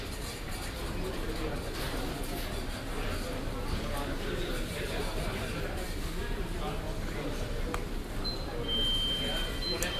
cologne, maybachstrasse, saturn hansa neubau
im verkaufs-kassenbereich des saturn neubaus - kassendruckerorchester, stimmengewirr, das permanente hochtönige piepen von sicherungsanlage
soundmap nrw: social ambiences/ listen to the people - in & outdoor nearfield recordings